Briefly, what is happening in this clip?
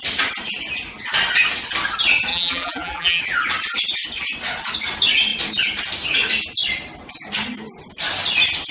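A flock of budgerigars chattering: many quick, high chirps and warbles overlapping without a break.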